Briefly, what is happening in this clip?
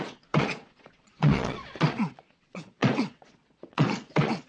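Repeated punches landing: about a dozen dull thuds at an irregular pace, some in quick pairs, typical of someone working over a punching bag.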